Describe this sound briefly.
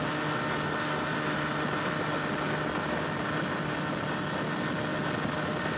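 1964 Mercury 110 two-stroke outboard motor running steadily at a constant throttle, pushing the boat along under way.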